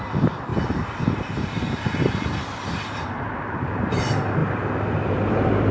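HST Class 43 diesel power car approaching and passing close beneath, its engine a low drone with track rumble, growing steadily louder toward the end.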